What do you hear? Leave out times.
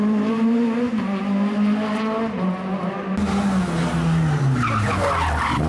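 A rally car's engine revving hard on a closed stage, the revs climbing and dropping again and again as it changes gear and lifts off for corners.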